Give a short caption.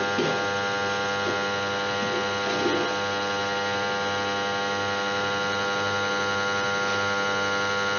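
Hot air plastic welder's blower running with a steady electric hum made of many even tones, as it heats a plastic welding strip and the panel. A few short clicks or taps sound now and then over it.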